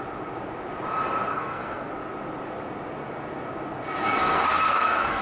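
AR-MAX1 axial/radial main air compressor running on the test stand: a steady rushing machine noise with a high whine. About four seconds in, a surge of rushing air swells up loudly and dies away over about a second and a half, as the compressor, throttled to its surge line, goes into surge.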